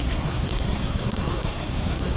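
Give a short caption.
Insects trilling in a steady, high, pulsing buzz, with scattered sharp clicks and a low rumble of background noise.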